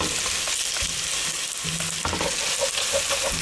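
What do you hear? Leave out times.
Diced carrots, celery and onion with garlic and herbs sizzling steadily as they sauté in olive oil in a pot. A spatula stirs them, with several short scrapes and knocks against the pot.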